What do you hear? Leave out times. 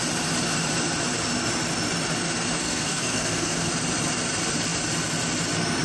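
A 2000 W air-cooled handheld laser welder running a wire-fed bead along an outside corner of 18-gauge stainless steel.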